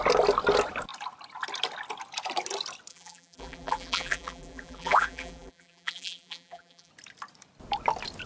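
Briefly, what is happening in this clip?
Water splashing, sloshing and dripping in a vat as paper pulp is poured in from a gourd bowl and a bamboo papermaking screen is dipped and lifted through it to form a sheet of traditional Korean paper, heard in short separate stretches.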